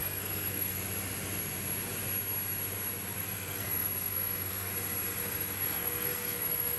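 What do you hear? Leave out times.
Large Claas farm tractor's diesel engine running hard under full load as it drags a weighted pulling sled on a chain, a steady loud drone that holds without easing.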